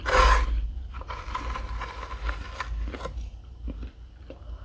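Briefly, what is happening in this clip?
Metal spoon scraping and scooping through a tray of dry, flaky freezer frost.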